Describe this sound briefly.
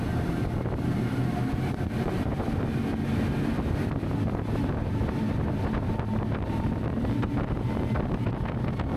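Twin Honda 350 hp V8 outboard engines running steadily at speed, driving a 51-foot catamaran speedboat, with wind on the microphone and water rushing past the hull.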